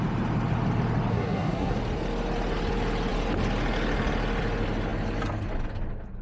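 DAF LF truck's diesel engine idling steadily, then switched off with the key about five and a half seconds in and running down to a stop.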